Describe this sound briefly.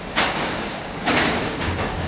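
Subway train running along a station platform.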